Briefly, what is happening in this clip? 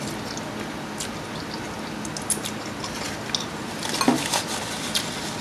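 A person chewing and biting into a sub sandwich close to the microphone: soft, wet mouth clicks throughout.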